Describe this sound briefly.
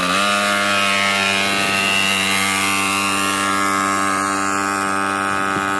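A 50cc pocket bike engine catching just after being flooded.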